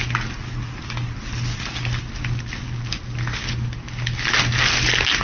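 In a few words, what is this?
newspaper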